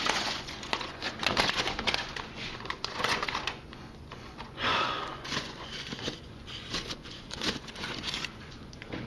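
Crinkling of a metallized Lay's potato chip bag as chips are poured out and slide and crackle onto a paper plate. The sound is loudest at the start, then continues as irregular crackles and rustles that grow softer about four seconds in.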